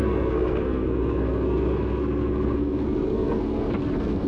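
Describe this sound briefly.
Ford F-150's 5.0-litre V8 through a Borla ATAK cat-back exhaust, heard right at the tailpipes while driving: a deep, loud exhaust note.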